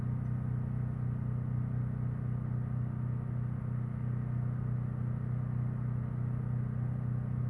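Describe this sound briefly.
Engine running steadily at idle, a constant low hum with no change in speed.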